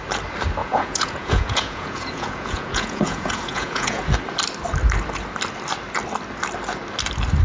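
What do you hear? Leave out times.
Close-up mouth sounds of someone chewing rice and chicken: many small wet clicks and crunches.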